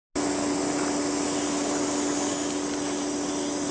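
A steady background hum that begins abruptly a fraction of a second in. It holds a constant low tone and a constant high-pitched hiss, without change.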